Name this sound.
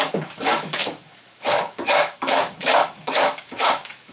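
drawknife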